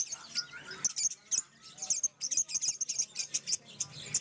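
A flock of Fischer's lovebirds chattering together: many short, sharp, high chirps and squeaks overlapping in a dense, irregular stream.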